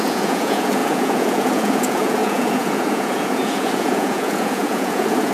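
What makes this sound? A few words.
chime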